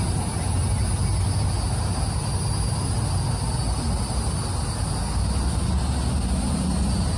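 Steady outdoor ambience: insects trilling continuously high up, over a low steady rumble.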